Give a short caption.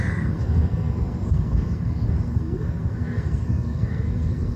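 A crow cawing.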